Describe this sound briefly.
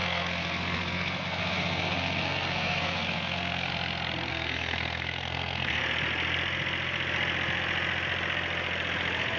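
Massey Ferguson tractor's diesel engine running steadily under the load of a full trolley.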